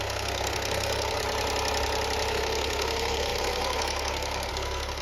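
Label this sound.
truck engine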